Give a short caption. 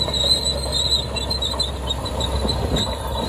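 Crawler bulldozers' diesel engines running steadily under load while pushing dirt and rock, with the steel tracks squealing. The first machine is a Shantui; after a cut it is a Caterpillar D3K2.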